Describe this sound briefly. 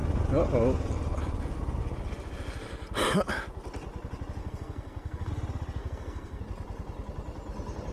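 Royal Enfield Himalayan's single-cylinder engine pulling steadily up a steep lane.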